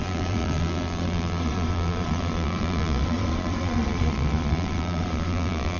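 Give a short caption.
A motor running steadily, a constant low hum without breaks or changes in speed.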